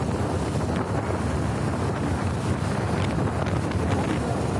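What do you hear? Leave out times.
Wind buffeting the microphone on a moving motorbike, a steady low rumble, with the bike's engine running underneath.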